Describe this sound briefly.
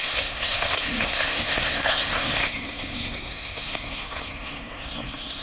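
Whole tilapia fish frying in hot oil in a kadai, a steady sizzle.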